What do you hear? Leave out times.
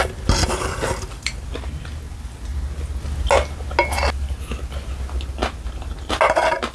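Close-up mukbang eating sounds: chewing and slurping mouthfuls of tuna bibimbap, with wooden chopsticks and a wooden spoon clicking and scraping against a metal bowl.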